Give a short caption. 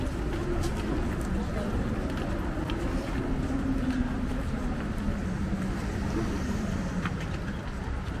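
City street ambience: a steady low rumble of traffic with people talking in the background.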